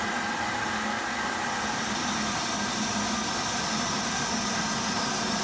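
Locomotive standing with a steady hiss over a low hum.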